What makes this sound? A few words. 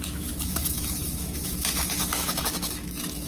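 seasoning packet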